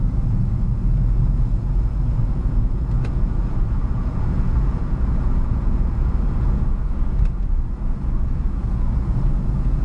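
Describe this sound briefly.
Car cabin noise while driving: a steady, loud low rumble of engine and tyres heard from inside the car, with a few faint ticks.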